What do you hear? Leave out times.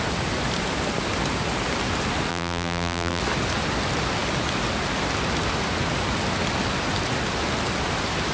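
Steady rain falling.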